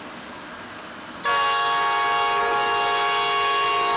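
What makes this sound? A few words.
train horn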